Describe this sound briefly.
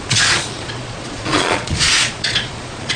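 Craft knife blade cutting fabric flush along the edge of a cloth-covered cardboard piece, in a series of short rasping strokes, about six of them.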